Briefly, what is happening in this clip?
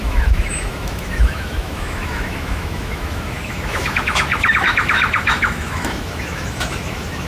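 Wild birds calling in bushland.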